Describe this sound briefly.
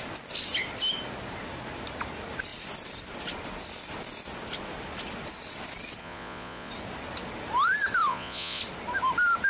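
Steady rain hiss with a songbird singing short, varied phrases of whistles, chirps and quick sweeping trills over it.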